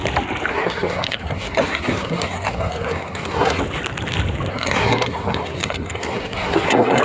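Wind buffeting the microphone over water lapping at a small fishing boat, with a single sharp knock about one and a half seconds in and a few small clicks.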